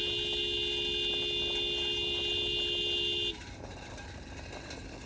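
A vehicle horn held down in one long, steady two-tone blast that cuts off suddenly about three seconds in, over a continuous low rumble.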